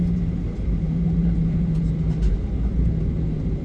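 Jet airliner's engines heard from inside the passenger cabin: a steady low rumble with a low hum that drops slightly in pitch about halfway through.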